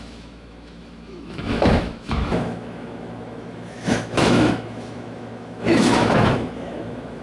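Three pairs of quick thumps and swishes, about two seconds apart: the strikes, blocks and stamps of a two-person Hung Ga kung fu demonstration.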